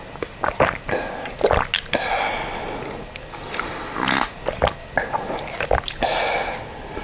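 Close-up drinking sounds of someone sipping and swallowing an iced orange drink, with several sharp mouth or glass clicks and a short hissy rush near the middle.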